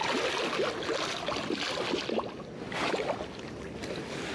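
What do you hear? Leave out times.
A hooked catfish thrashing and splashing at the water's surface beside the bank as it is landed, in a few irregular bursts.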